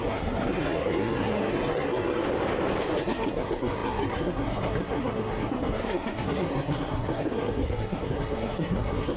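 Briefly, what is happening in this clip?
Passenger train running on broad-gauge track, heard from on board: a steady, loud rumble of the moving coach, with the wheels clacking over rail joints.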